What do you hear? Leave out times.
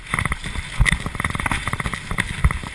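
Cube LTD Pro mountain bike ridden fast down a dirt forest trail: tyres rumbling over dirt and stones, the bike's frame and chain rattling over every bump, and wind buffeting the camera's microphone.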